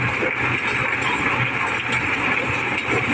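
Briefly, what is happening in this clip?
Engine-driven mobile corn sheller running steadily under load while corn is fed in, a constant loud mechanical din of engine and threshing drum with a steady hissing rush on top as shelled kernels stream out of its chutes.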